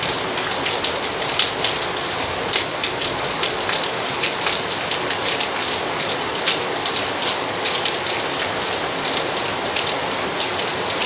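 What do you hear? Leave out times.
Steady rain with many separate drop ticks throughout.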